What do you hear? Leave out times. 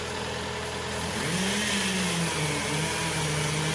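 Small engines running throughout: a steady engine drone under a chainsaw revving up and down as it cuts.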